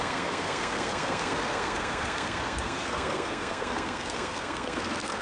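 Calm sea water lapping gently around rocks at the shoreline: a steady, soft wash with no breaking waves.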